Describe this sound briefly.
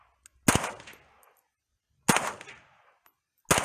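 Smith & Wesson M&P 15-22 semi-automatic .22 LR rifle firing about twenty single shots, each a sharp crack with a short echo.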